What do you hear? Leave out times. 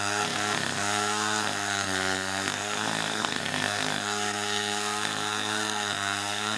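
Large two-stroke chainsaw cutting through a thick log, the engine running at high revs and its pitch dipping and recovering again and again as the chain loads up in the wood.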